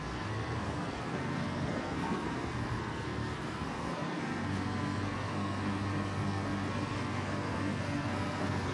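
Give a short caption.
NCK 605 dragline crane running steadily as it winches its bucket in through the water, with a few brief sharp sounds along the way.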